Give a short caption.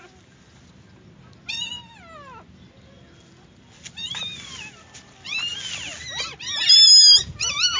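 A puppy whining and yelping in rapid runs of short, high-pitched cries.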